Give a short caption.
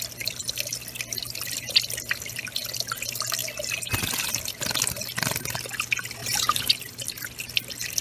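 Water trickling and dripping steadily into a shallow, stone-lined bird pond, with small splashes from a yellow-rumped warbler bathing in it. A few sharper drips or splashes stand out.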